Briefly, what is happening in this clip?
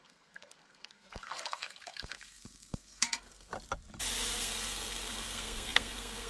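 Open wood-fire grill with steak cooking.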